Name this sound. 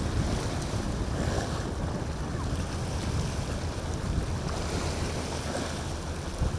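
wind and waves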